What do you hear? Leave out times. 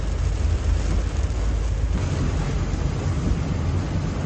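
Heavy rain beating on a moving car, over the car's low, steady road rumble.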